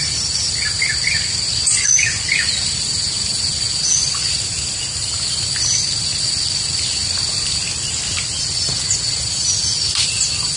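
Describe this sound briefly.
Steady high-pitched insect drone with scattered bird chirps, broken by a few sharp clicks and short splashes as a lure is cast and worked across the water.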